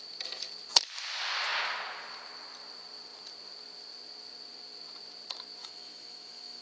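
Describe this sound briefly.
.22 rifle shots.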